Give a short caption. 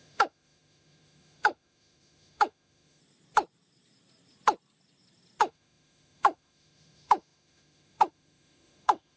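Watercock (Gallicrex cinerea) calling.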